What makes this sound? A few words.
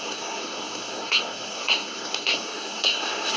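oscillator circuit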